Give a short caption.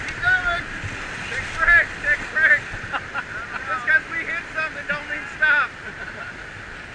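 Whitewater rapids rushing and splashing around an inflatable raft, with a few sharp knocks as the paddles and waves strike. Voices call out now and then over the water.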